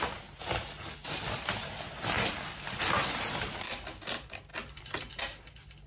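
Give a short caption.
Hand assembly of a bicycle: irregular clicks, knocks and clatter of metal bike parts being handled and fitted, with stretches of rustling from packing material.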